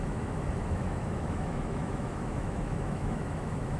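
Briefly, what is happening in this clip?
Steady road noise inside a moving car: engine and tyres rolling over a snow-covered road, low and even throughout.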